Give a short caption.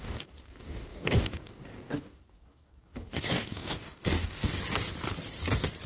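Plastic wrap crinkling and rustling in several bouts as boxes on a pallet are handled and pushed around, with a few sharp knocks of cardboard boxes.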